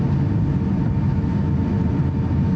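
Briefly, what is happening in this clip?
Cabin sound of an Airbus A350-900 taxiing, its Rolls-Royce Trent XWB engines at idle: a steady low rumble with a steady hum.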